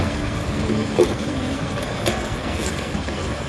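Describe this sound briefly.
A knife cutting into the top of a young green coconut: scattered sharp taps and cuts as the blade chops and pries at the husk and shell, over a steady background hiss.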